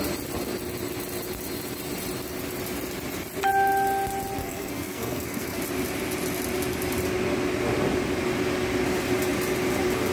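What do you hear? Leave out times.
Steady workshop noise: a constant electrical hum and the whir of a large pedestal fan.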